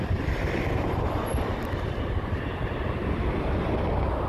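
FS D.245 diesel shunting locomotive running as it hauls a rake of Intercity coaches, a steady low rumble from the engine and the moving train.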